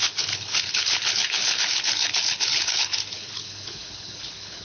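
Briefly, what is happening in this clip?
A plastic sachet of chicken stock powder being shaken and flicked over a wok.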